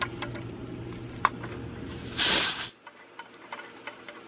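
Pressurised nitrogen vented from a refrigerant line set with a short, loud hiss lasting about half a second, a little over two seconds in, releasing the 200 PSI test charge after a pressure test that held with no leak. Before it come light clicks of fittings being handled over a low steady hum that stops right after the hiss.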